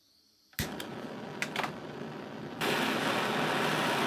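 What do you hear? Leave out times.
A machine clicks on and runs with a steady noise.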